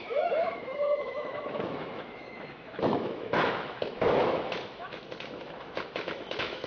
Haaksbergen, Nederland - New Years Eve 1988-1989
I was going through a box of old cassettes when I found this low fidelity recording I made on new years eve 1988 from my bedroom window when still living at my parents place.
I don't know the recording specs anymore. It was a consumer cassette player with two completely different mics.